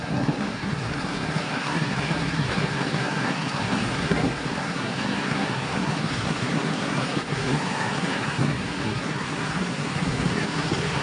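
Small petrol go-kart engines running steadily as karts drive laps of the track, a continuous engine drone.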